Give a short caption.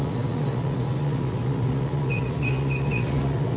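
Picosecond tattoo-removal laser unit giving a steady low hum.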